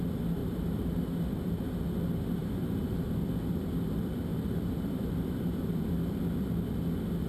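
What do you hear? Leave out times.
Airliner cabin noise during the approach: a steady rumble of engines and rushing air.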